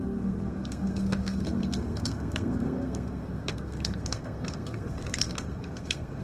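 Paper sachet of pH 4.00 buffer powder crinkling and being tapped as the powder is shaken out into a glass of water: an irregular run of small clicks and crackles.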